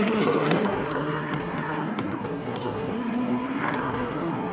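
Street traffic and wind noise on the microphone of a moving e-bike, with the steady hum of a nearby vehicle's engine through the first two seconds.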